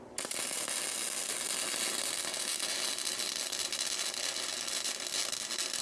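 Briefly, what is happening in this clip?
Wire-feed (MIG) welder arc crackling as a steel bracket is welded onto square steel tubing.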